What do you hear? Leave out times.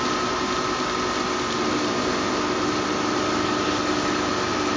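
CNC milling machine finish-cutting the blades of a metal impeller with an end mill: steady spindle whine and cutting noise.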